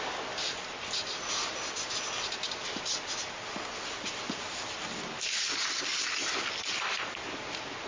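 Felt-tip marker strokes scratching across paper while shading a drawing: short, faint strokes, then a louder run of quick back-and-forth strokes about five seconds in that lasts nearly two seconds.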